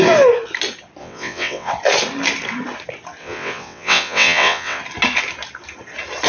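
Spoons tapping and scraping against small bowls as pani puris are cracked open and filled with spiced water, in short scattered clicks and splashes.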